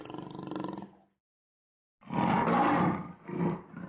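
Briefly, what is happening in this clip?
Jaguar growling.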